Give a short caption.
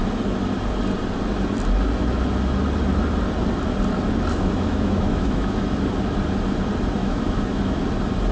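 Steady cabin noise of a moving car: engine and tyre rumble with the air-conditioning blower running, picked up by a windshield-mounted dash cam's built-in microphone. A few faint ticks come through now and then.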